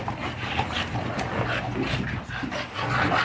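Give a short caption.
American bully dogs play-wrestling with chew toys: a steady jumble of dog sounds with scuffling and gnawing.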